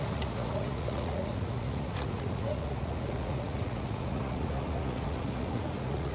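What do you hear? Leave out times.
Steady low drone of a boat's diesel engine running across the harbour, under a haze of wind and lapping water.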